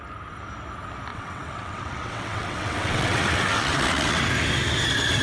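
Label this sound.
train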